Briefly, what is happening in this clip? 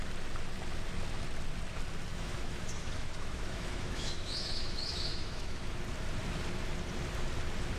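Loud, steady rush of fast-flowing river water and falls.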